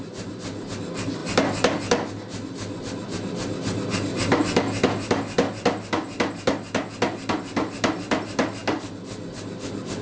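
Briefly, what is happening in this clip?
Say-Mak self-contained power hammer striking a handled punch set into a red-hot steel hammer head, punching the eye, in runs of rapid, evenly spaced blows with short pauses between them. The machine's motor hums steadily underneath.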